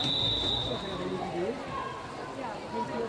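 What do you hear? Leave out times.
Crowd chatter in a swimming hall.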